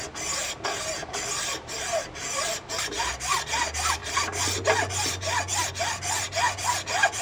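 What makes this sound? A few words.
hacksaw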